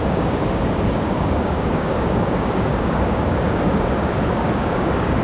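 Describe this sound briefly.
Steady rush of a rocky mountain creek flowing over stones and riffles.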